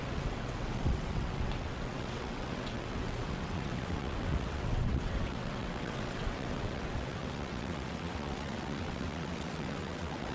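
Steady rushing of churning white water below a dam. There are two low bumps on the microphone, one about a second in and a louder one around five seconds.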